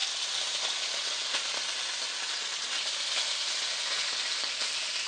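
Marinated sliced flank steak frying in vegetable oil in a smoking-hot wok: a steady, loud sizzle with a few faint clicks.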